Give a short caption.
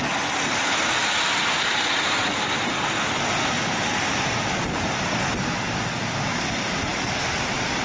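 Diesel multiple units at a station. First a Northern Rail Class 150 Sprinter's engines and wheels rumble as it runs past and pulls away, and the noise eases off as another train approaches in the distance.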